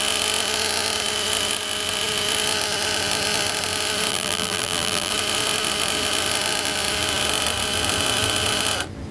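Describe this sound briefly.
HYPER 28 nitro engine of an RC buggy running while its three-needle carburettor is being tuned.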